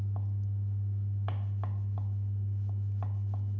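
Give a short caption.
A small paring knife dicing hard-boiled eggs on a plastic cutting board.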